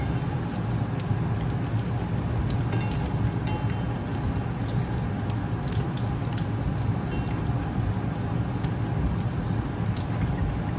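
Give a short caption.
An egg frying in oil in a cast iron mini wok.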